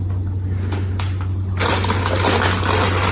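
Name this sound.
plastic bag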